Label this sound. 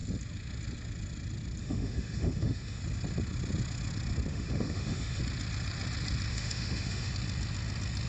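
aircraft engine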